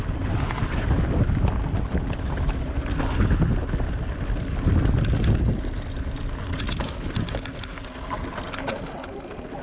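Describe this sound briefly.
Wind buffeting the camera microphone on a fast mountain-bike descent, with the tyres crunching over loose gravel and stones and the bike rattling in many small sharp clicks.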